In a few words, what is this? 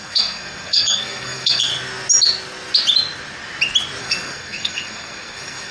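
songbird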